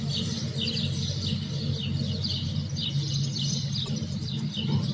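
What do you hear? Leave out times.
Small birds chirping and twittering in a dense, continuous chorus.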